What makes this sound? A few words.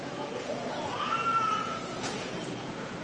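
animal call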